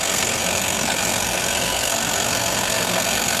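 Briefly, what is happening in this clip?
Electric chainsaw-chain sharpening grinder running, its abrasive wheel grinding the chain's cutters to sharpen them.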